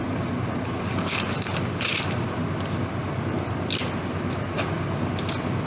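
Light plastic clicks and rustles of Lego bricks being handled and pressed onto a small Lego boat hull, scattered and irregular, with the loudest rustle about one and a half seconds in and a sharp click about three and a half seconds in, over a steady low hum.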